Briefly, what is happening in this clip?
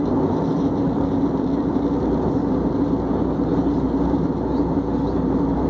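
Steady cabin noise of an Airbus A320 in cruise, heard from a window seat by the wing: a constant rush of airflow and engine drone with a steady low hum.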